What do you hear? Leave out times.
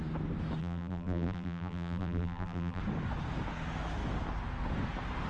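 Road traffic noise.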